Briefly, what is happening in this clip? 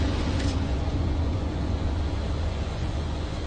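Steady low rumble of a train yard with a broad hiss over it, and aerosol spray paint hissing onto a train car.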